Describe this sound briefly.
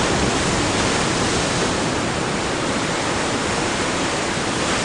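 Ocean surf breaking on rocks.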